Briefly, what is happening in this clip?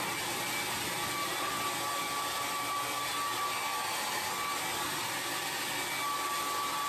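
Handheld hair dryer running steadily, blowing air onto hair: an even rush of air with a steady motor whine over it.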